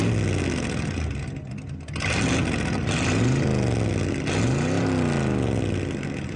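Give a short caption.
GMC 454 big-block V8 running through Cherry Bomb glasspack true-dual exhaust, revved again and again, each rev climbing and falling back to idle.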